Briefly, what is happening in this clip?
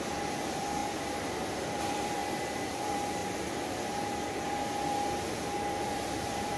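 Machinery of a stainless-steel french fry production line running: a steady electric-motor hum with a constant whine over it, unchanging throughout.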